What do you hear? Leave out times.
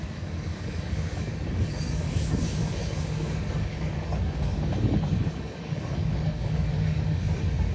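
CN freight train passing close by.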